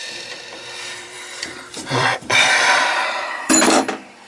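Screwdriver working on the chrome handle of a three-handle tub/shower faucet: metal scraping and rubbing against the fitting, with a short, louder clatter near the end.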